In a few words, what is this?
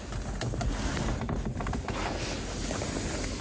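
screwdriver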